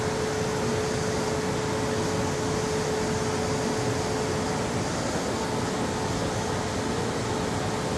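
Steady ventilation fan noise: an even rush of air with a constant, hum-like tone running under it.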